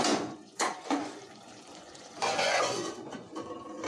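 Metal spatula stirring bottle gourd curry in a steel pot, knocking sharply against the pot twice near the start and scraping and clattering around the pan a couple of seconds in; the aluminium lid is then set back on the pot.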